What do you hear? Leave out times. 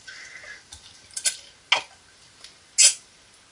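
A handful of light, separate clicks and taps from small objects handled on a craft table while paint is being mixed.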